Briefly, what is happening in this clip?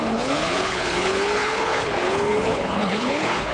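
Competition drift cars at full throttle: engine pitch rising and falling again and again, over the steady noise of tires squealing and sliding.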